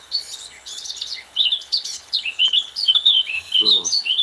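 Songbirds singing close by: a dense, continuous run of quick high chirps and warbling phrases, growing louder after the first second and a half.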